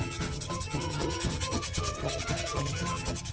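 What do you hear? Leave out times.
Nail file rubbed quickly back and forth along a cast resin part, sanding its mould seam lines down in a fast, even rasping.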